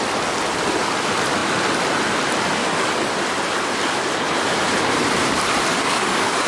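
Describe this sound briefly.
Shallow seawater washing over a rocky, weedy shore shelf.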